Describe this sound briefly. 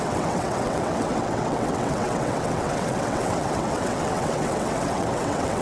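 Steady rush of wind and engine noise from an ultralight flying boat, an inflatable-hull trike with a caged pusher propeller, in level flight, heard from a camera mounted on the craft with wind on the microphone.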